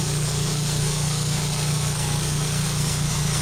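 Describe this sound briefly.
Airbrush spraying paint: a steady hiss of air that begins a moment in, with a steady low hum underneath.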